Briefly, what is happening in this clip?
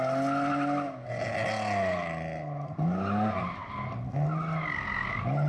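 Rally car engine revving hard and dropping away again and again as the car is thrown through a tight slalom, with tyres squealing through the turns.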